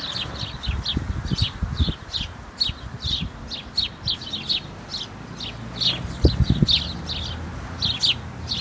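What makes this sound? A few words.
sparrow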